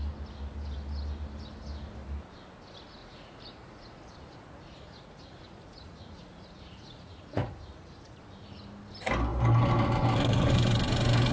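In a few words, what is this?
drill press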